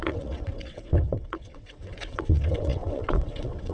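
Water moving against an underwater camera's housing: a low rumble that surges several times, with irregular sharp clicks and knocks.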